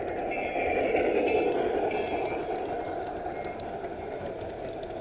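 Model train rolling along its track, wheels running on the rails with a steady rumble that swells a second or two in; faint quick clicks come in near the end.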